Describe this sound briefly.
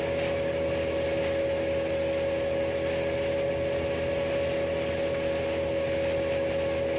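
Wood chipper's engine running loud and steady at constant speed, with an even hum and no change in load.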